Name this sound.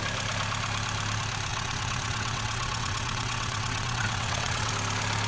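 car engine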